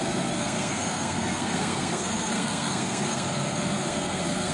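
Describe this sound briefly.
Turbine helicopter running on the ground with its rotor turning: a loud, steady rotor and engine noise with a high turbine whine.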